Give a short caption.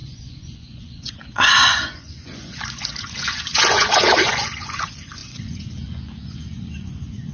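Water splashing and trickling as a raw pig intestine is rinsed by hand in pond water.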